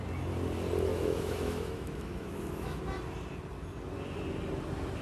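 A motor vehicle engine running nearby, a steady low hum that swells a little about half a second in and then holds.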